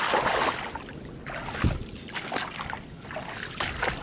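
Irregular footsteps sloshing and squelching through swamp mud and shallow water, with weeds swishing past.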